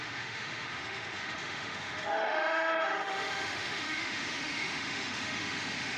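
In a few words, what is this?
train horn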